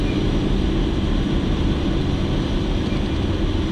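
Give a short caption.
Steady engine hum and road noise of a car being driven, heard from inside the cabin.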